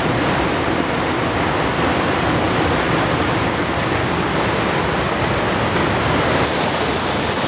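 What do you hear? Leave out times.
Water rushing and splashing over rock ledges in a small cascade, a steady loud hiss.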